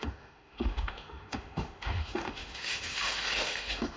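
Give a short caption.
Baseball cards being handled in the hands: sharp clicks and taps as cards are flipped and squared against one another.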